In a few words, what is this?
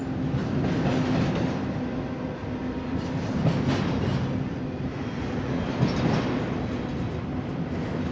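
freight train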